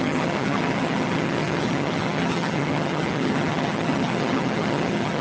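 Steady mechanical drone of running kitchen equipment, a rushing noise over a low hum.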